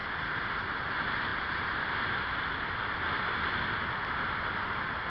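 Steady running noise of a car driving slowly, heard from inside through a dashcam's microphone.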